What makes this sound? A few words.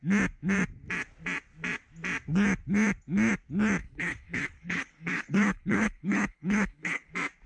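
duck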